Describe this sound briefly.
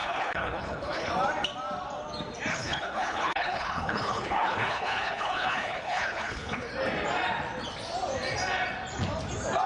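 A basketball being dribbled on a wooden gym floor.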